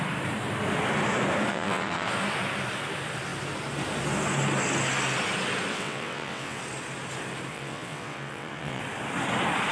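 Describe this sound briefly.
Road traffic passing on a highway: vehicles, including a motorcycle, go by one after another, each swelling and fading, some with a low engine hum.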